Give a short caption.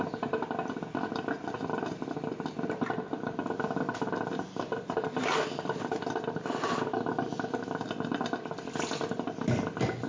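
A steady mechanical hum made of several fixed pitches, with a few sharp knocks.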